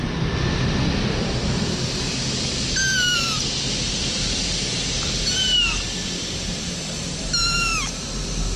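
A one-month-old kitten meowing three times, a couple of seconds apart: short, high calls that each fall in pitch, over a steady hiss.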